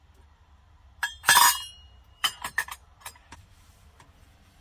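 Kitchen utensils clinking and clattering against each other and their holder: a loud clatter about one and a half seconds in with a brief metallic ring, then several lighter clinks over the next two seconds.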